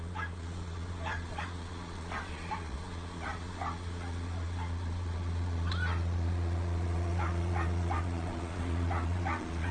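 Several dogs barking and yipping in short repeated calls, with a higher yelp about five and a half seconds in, over a steady low motor hum.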